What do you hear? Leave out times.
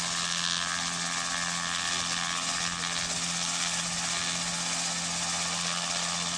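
Dragon Fly ultralight helicopter running steadily on the ground with its main rotor turning: an even, unchanging engine and rotor drone.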